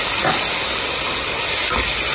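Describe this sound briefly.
Onion-tomato curry masala sizzling in a hot pan.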